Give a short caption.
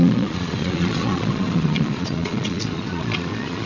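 Road and traffic noise heard from inside a moving electric tricycle on a wet street: steady tyre and road noise with scattered light clicks and rattles.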